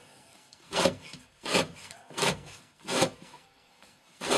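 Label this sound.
knife on wood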